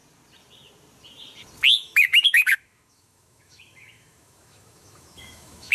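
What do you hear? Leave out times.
Red-whiskered bulbul singing.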